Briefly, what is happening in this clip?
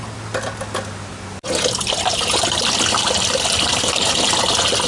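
Tap water running while crabs are rinsed by hand.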